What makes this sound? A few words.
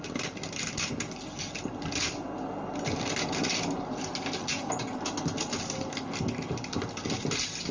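motor windings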